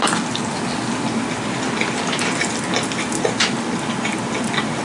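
Close-miked chewing of a mouthful of food: a sharp wet mouth click just after the start, then soft scattered clicks and smacks as the food is chewed with the mouth closed.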